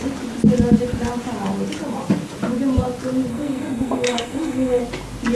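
A person speaking in a room, with scattered light clicks and clinks of china and cutlery at a laid table.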